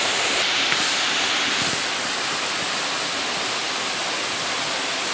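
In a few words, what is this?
waterfall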